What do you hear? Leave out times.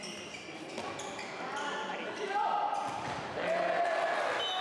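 A handball bouncing on the wooden floor of a sports hall as it is dribbled and passed. Players' shouts and voices echo through the large hall around it.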